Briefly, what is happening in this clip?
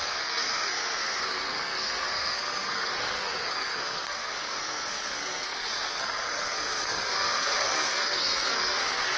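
Radio-controlled drift car running and drifting on concrete: a steady high hiss with a faint whine that rises and falls as the throttle is worked. Two sharp ticks stand out along the way.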